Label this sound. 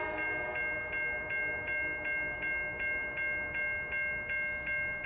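train horn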